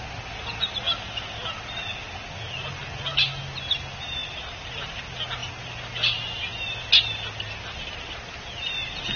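Several wild birds calling and chirping, with a few sharper, louder calls scattered through, over a faint low hum.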